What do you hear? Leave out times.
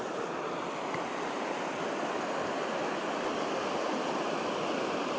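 Steady rush of flowing river water.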